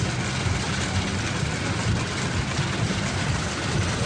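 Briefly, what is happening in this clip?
Steady low rumble of an engine running, with no change in pitch and no distinct strokes.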